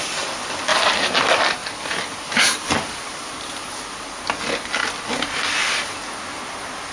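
Fingers snapping and rubbing together to coax a cat: a cluster of soft clicks and rustles, then two sharp snaps a moment apart near the middle, and a few lighter ones after that.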